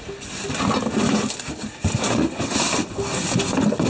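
Metal parts and plumbing fittings clattering and rustling in cardboard boxes as they are rummaged through by hand, in three or four irregular bursts.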